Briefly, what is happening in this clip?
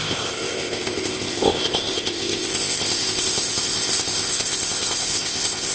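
Shindaiwa 490 two-stroke chainsaw, with its bar and chain off, catching from a pull start and running. It rises briefly in pitch just after it fires.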